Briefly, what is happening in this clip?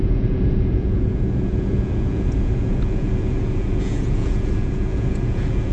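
Taxi driving along, heard from inside the cabin: a steady low rumble of engine and road noise with an even hum.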